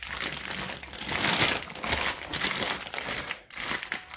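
Plastic zip-top freezer bag crinkling in irregular bursts as hands handle and press a slab of pork belly curing inside it.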